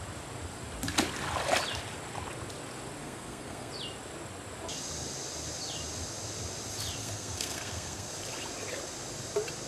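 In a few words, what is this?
water splash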